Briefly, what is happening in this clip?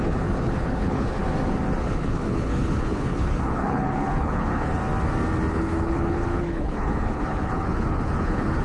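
Motorcycle engine running at highway speed, heard from the rider's own bike with heavy wind rumble on the microphone.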